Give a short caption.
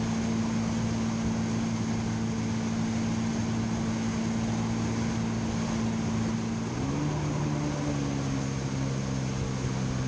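Jet ski engine running steadily at speed while towing a biscuit tube, over the rush of water and spray in its wake.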